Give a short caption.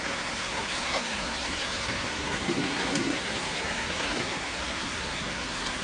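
Steady splashing of water from a hose pouring onto fish-feed pellets in a metal basin, with the surface of a crowded catfish tank churning alongside.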